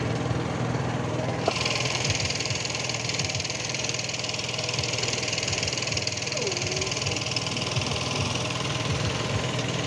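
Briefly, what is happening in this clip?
Small engine running steadily at idle, a low even hum.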